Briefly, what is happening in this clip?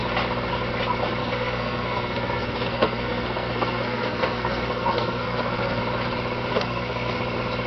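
Steady machine hum with several fixed tones, with scattered faint ticks.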